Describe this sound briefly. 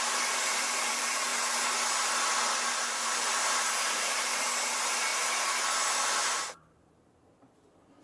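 Table saw running with its blade spinning while a small wooden block is pushed through to cut a slot.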